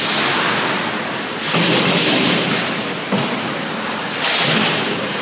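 Ice hockey play in a rink: sharp thuds and knocks echoing around the arena, the loudest about two seconds in and trailing off over about half a second, then two lighter knocks.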